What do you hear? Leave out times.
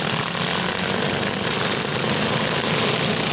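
Several racing garden tractors' small engines running together as they lap a dirt track, a steady overlapping engine drone.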